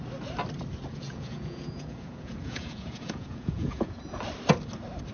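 Seat belt webbing being fed through a car seat's belt path: scattered rustles and light plastic knocks over a low rumble, with one sharp click near the end.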